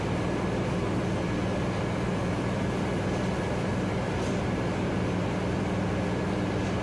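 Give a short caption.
Flour bag-packing machine and surrounding mill machinery running, a loud steady drone with a low hum and a thin, faint high whine above it.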